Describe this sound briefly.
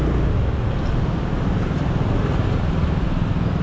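Steady rumble of city road traffic heard from a motorbike riding among cars, with its own engine and tyre noise mixed in.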